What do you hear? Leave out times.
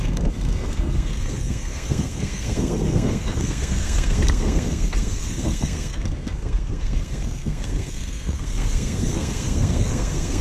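Mountain bike descending a dry dirt trail at speed: wind buffeting the microphone and tyres rolling over dirt and rocks, with frequent clicks and rattles from the bike.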